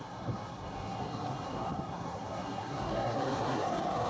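Light twin-engine propeller airplane on approach with its landing gear down, the drone of its engines and propellers growing steadily louder as it comes nearer.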